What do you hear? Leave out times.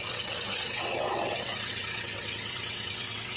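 Powertrac 434 DS Plus tractor's diesel engine running steadily while its hydraulic tipping trailer tips up and dumps a load of earth.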